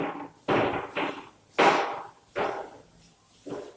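Blackboard duster rubbing chalk off a chalkboard in about six separate strokes, each starting sharply and fading quickly.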